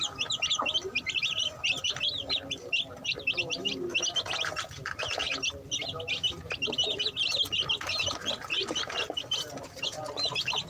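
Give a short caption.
A brood of young chicken chicks peeping continuously, many rapid high chirps overlapping, with light scratching and pecking in gravel.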